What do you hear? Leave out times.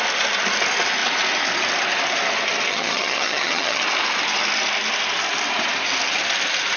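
Model railway locomotive, a BR Standard Class 4 No. 75027, running along the layout hauling its coaches: a steady mechanical whirr of the motor and gears with the wheels rolling on the track.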